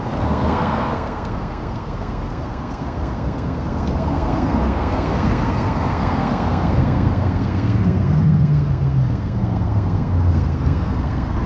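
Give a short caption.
Road traffic.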